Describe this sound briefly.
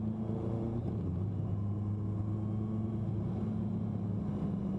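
Motorcycle engine running under way, its pitch falling and rising several times as the throttle is rolled off and opened through a series of bends.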